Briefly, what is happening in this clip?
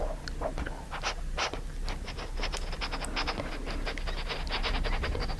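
Close-miked ASMR trigger sounds: a dense run of small clicks and crackles, with a couple of stretches of hissy crinkling.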